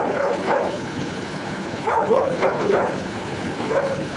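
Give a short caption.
Dogs barking and yipping in a shelter kennel block, an almost unbroken din of overlapping calls over a steady low hum.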